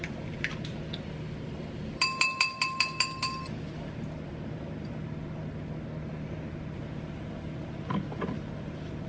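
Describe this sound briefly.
Kitchen cooking sounds over a steady low hum.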